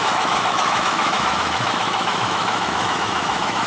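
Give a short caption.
Steady machinery noise of a mobile belt conveyor running with its engine while loading sand into a truck.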